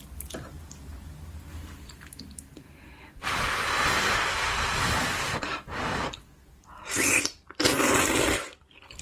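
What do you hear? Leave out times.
Close-miked wet chewing and slurping of spicy beef-intestine hot pot with glass noodles, with small clicks throughout.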